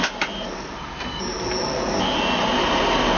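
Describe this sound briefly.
Metal lathe running with its four-jaw chuck spinning while an M19×2 thread is cut in a cast-iron mandrel.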